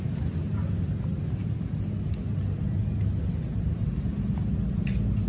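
Steady low mechanical rumble, like a motor running, with a few faint light clicks.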